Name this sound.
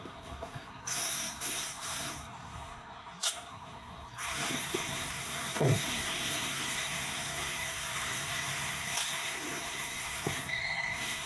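cordless screwdriver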